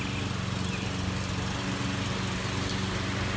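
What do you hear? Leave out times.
A steady low motor hum with a haze of outdoor noise.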